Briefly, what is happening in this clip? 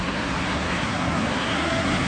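Steady road traffic: cars and motorcycles passing on a busy street, a continuous rush that swells and eases gently.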